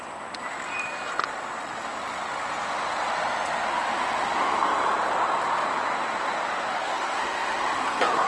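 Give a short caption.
Edinburgh tram, a CAF Urbos 3, running close past, with a rising electric whine as it gathers speed.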